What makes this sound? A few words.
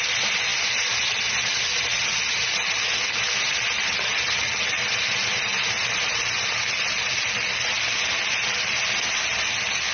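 frying fish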